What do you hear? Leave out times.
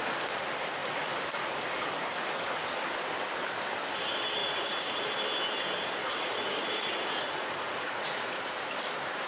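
Steady rain falling, an even hiss with scattered louder drops striking.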